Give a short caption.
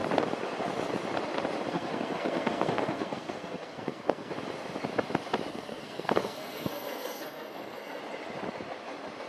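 A freight train of flatcars rolling past below.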